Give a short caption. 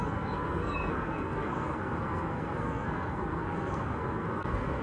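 Steady rail-yard rumble of diesel locomotives running.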